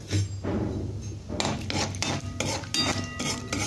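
Metal spoon scraping and clinking against a metal kadai, stirring mustard seeds and chana dal in hot oil. The strokes come quickly and repeatedly from about one and a half seconds in.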